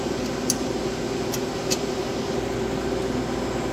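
Steady whir of server-room cooling fans and air conditioning, with a few light clicks in the first two seconds.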